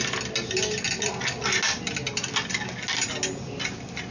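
Tongue-and-groove pliers and the metal parts of a new single-handle faucet clicking and clinking as they are handled, a run of sharp irregular clicks with louder clinks about two and three seconds in.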